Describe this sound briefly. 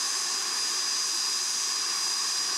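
Blackburn Buccaneer's twin Rolls-Royce Spey turbofans running steadily on a ground engine run: a loud, steady high-pitched whine over a constant rushing roar.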